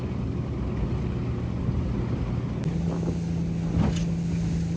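Small open boat's motor running steadily with a continuous hum that steps up in pitch about three seconds in.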